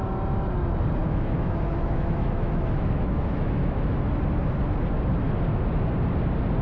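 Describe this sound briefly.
Ferrari GTC4Lusso's V12 with a Capristo exhaust.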